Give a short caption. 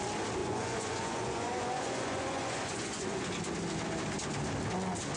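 BMW M3 rally car's engine heard from inside the cabin at full stage speed, its pitch repeatedly rising and falling as the driver accelerates, lifts and changes gear.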